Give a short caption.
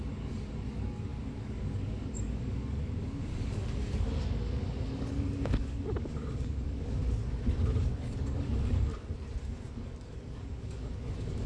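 City bus in motion heard from inside the passenger cabin: a steady low engine and road rumble.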